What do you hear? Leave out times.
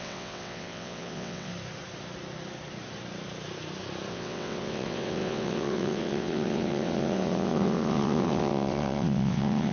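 Boeing 737 MAX 8 jet on landing approach: its CFM LEAP-1B turbofan engines give a steady whine and rumble.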